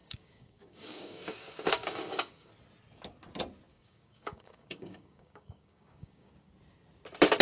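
Clicks and knocks of a water hose and its fittings being unhooked and handled at a camper trailer's outdoor kitchen sink, with a rattling stretch from about a half to two seconds in. A louder sliding clatter near the end comes from a drawer being pushed shut.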